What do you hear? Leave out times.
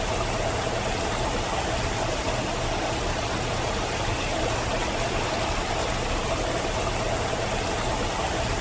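Water falling and splashing down a rock wall, a steady unbroken rush.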